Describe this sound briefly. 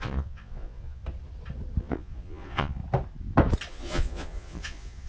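A run of irregular knocks, scuffs and rustles from someone pulling on boots and shifting about in a small room.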